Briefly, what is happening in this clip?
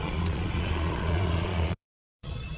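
Steady low rumble of outdoor background noise.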